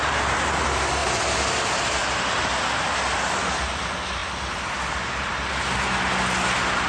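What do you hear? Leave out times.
Motorway traffic streaming past on a rain-wet road: a steady hiss of tyres under the hum of car and truck engines.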